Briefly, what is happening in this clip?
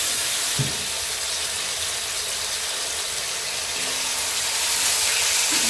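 Sliced beef sizzling in oil in a wok while a spatula stirs it, scraping across the pan. The sizzle swells and eases as the meat is turned.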